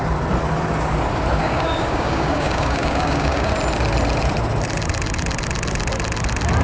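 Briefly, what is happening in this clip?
A classic Volkswagen Beetle's air-cooled flat-four engine running as the car drives up a cobbled street, over steady street noise.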